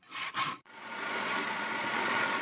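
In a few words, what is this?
wood lathe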